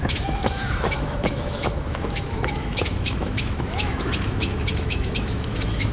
Roma, IT, Parco Villa Torlonia - At dawn
At dawn in the park of Villa Torlonia in Rome: ranting blackbirds, dogs, joggers, children, a small babbling well, a plane approaching Roma Ciampino... Tascam RD-2d, internal mics.